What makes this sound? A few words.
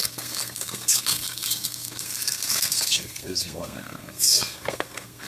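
plastic wrap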